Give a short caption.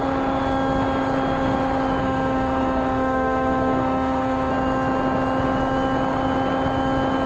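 Brushless electric motor turning an 8x6 propeller, heard from the aircraft's own onboard camera: a steady propeller drone at constant throttle over a rush of air.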